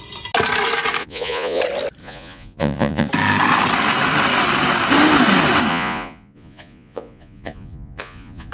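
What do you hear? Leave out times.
Food-preparation sounds.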